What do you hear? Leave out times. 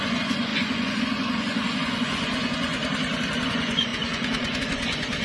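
Single-cylinder diesel engine of a two-wheel walking tractor running steadily as it pulls a trailer loaded with sacks of rice.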